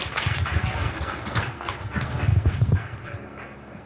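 Irregular knocks and clatter from a congregation stirring and moving, cut off about three seconds in.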